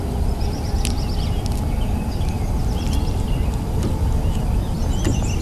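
Songbirds chirping, with a couple of quick buzzy trills, over a steady low outdoor rumble. A few light clicks, the sharpest near the end, come as the bass is unhooked by hand.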